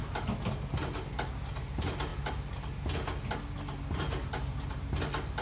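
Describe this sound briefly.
Heavy diesel construction machinery on a sheet-piling site running with a steady low hum.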